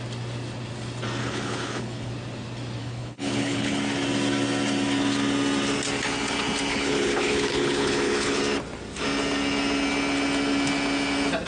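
HP inkjet all-in-one fax machine running: a motor whirs in steady spells with a few clicks, getting louder about three seconds in and stopping briefly about eight and a half seconds in.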